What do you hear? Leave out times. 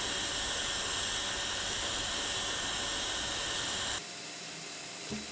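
TIG welding arc on stainless steel pipe.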